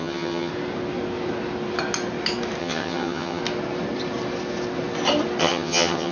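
Metal ice cream scoop clinking and knocking against a ceramic bowl and plastic tub while portioning sweet red bean paste: a few scattered clicks, then a quick run of louder knocks near the end. A steady electrical hum runs underneath.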